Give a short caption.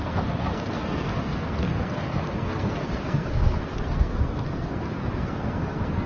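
Sea waves washing on the shore, with wind buffeting the microphone in low gusts.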